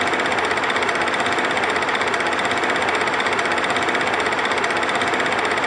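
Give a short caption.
Film projector running, a steady rapid mechanical clatter.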